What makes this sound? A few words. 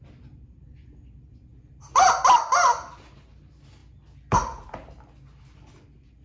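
squeaky toy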